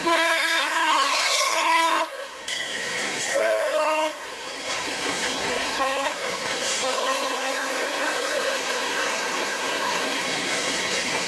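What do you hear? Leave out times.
Air horn of a BNSF GE Dash 8-40BW freight locomotive sounding a chord of several notes in a series of long blasts with one short one, as the train approaches.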